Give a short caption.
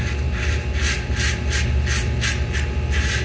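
Dorco PL-602 plastic double-edge safety razor scraping through lathered stubble on the neck in runs of short quick strokes, with brief pauses between runs, over a steady low hum.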